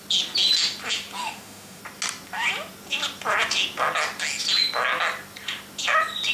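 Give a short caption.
Pet budgerigar chattering: a rapid, unbroken run of squeaky warbles, chirps and clicks.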